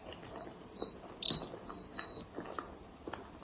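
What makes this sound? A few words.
chirping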